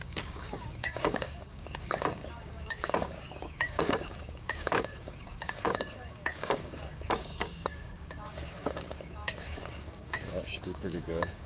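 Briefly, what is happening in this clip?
Wooden spoon stirring diced potatoes coated in oil and taco seasoning in a stainless steel mixing bowl: irregular scrapes and knocks of the spoon against the metal.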